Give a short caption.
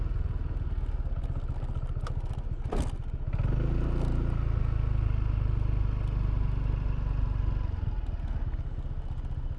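Wind buffeting the microphone over a running motorbike.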